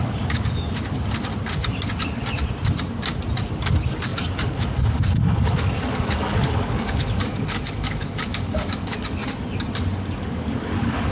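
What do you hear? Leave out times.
Manual hedge shears snipping through a Fukien tea hedge.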